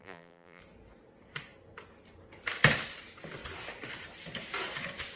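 Cardboard shipping box being cut and opened by hand with scissors: a few faint clicks, a sharp snap about three seconds in, then rustling of the cardboard flaps and packing.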